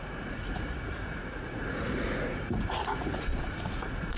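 Thin plastic card sleeve rustling and crinkling as a trading card is handled and slid into it, a few short rustles starting about two and a half seconds in after faint room hiss.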